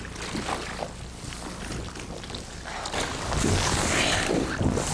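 Wind and water noise out on an open fishing boat, growing louder about three seconds in.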